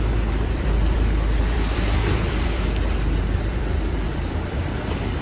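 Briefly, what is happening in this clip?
Wind rumbling on the microphone over the lake, with small waves washing and splashing against the shoreline rocks.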